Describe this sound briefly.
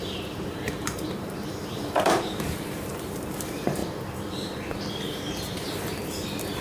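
Spatula folding thick cake batter in a mixing bowl.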